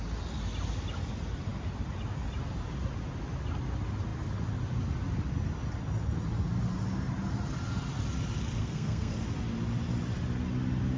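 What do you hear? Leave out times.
Road traffic: a steady rumble of motor vehicles, with several engines passing.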